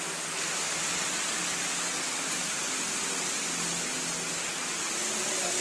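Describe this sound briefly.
A steady hiss of background noise with faint, indistinct voices underneath.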